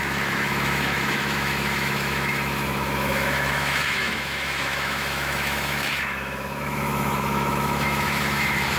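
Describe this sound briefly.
Lamtrac LTR6125 forestry mulcher's diesel engine and Denis Cimaf mulching head running steadily.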